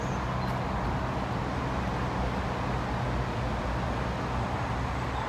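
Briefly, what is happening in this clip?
Steady outdoor background noise with a low, even hum underneath, and a few faint, short high chirps.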